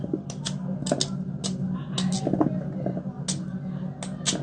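Knife cutting through firm peeled raw cocoyam held in the hand: a quick, irregular series of crisp snicks, about two or three a second.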